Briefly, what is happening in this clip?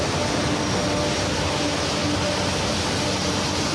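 Steady machinery noise with a constant hum, unchanging throughout.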